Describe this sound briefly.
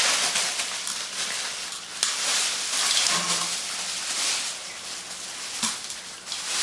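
French bulldog puppies eating together from a metal feeding bowl.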